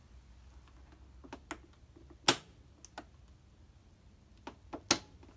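Several sharp plastic clicks from a Husqvarna zero-turn mower's PTO switch and ignition key being worked, the loudest about two seconds in and again near the end. No PTO clutch engagement click follows, so no power is reaching the PTO.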